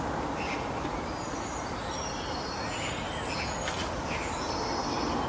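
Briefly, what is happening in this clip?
Birds chirping and calling on and off over a steady hiss of outdoor background noise.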